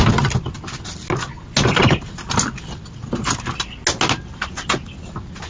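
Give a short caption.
Metal parts and hand tools clinking, clicking and knocking at irregular intervals as parts are fitted by hand to a bench grinder's shaft; the grinder motor is not running.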